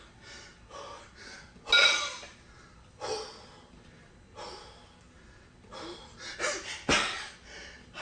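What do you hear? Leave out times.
A kettlebell lifter breathing hard through a long jerk set with two 22 kg kettlebells.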